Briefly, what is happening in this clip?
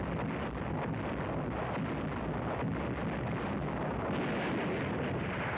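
A night battle barrage of explosions and artillery fire.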